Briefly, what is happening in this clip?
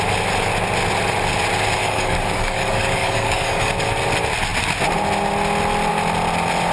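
Classic car driving on the road, heard from a camera mounted on its body.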